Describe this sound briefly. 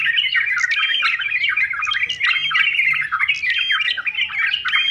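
Yellow-vented bulbul (trucukan) calling rapidly and without a break, short notes following one another so closely that they overlap into a continuous noisy chatter.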